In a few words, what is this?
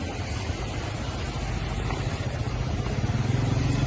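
car horn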